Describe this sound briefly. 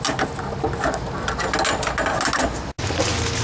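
Handling noise: scattered clicks, knocks and rustles as a handheld camera is moved and set down on the ground.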